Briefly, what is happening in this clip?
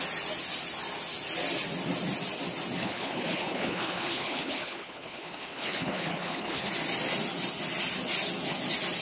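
Air-fed spray gun hissing steadily as it sprays paint onto a car's underbody (chassis painting).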